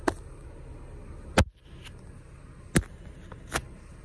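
Handling noise from a phone held in the hand: a few sharp knocks and taps on the phone near its microphone, the loudest about one and a half seconds in, over a low steady rumble inside a car.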